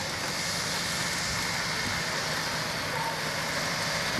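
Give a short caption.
Medical helicopter's turbine engine running on the ground: a steady rushing noise with a thin, high, unchanging whine and a low hum underneath.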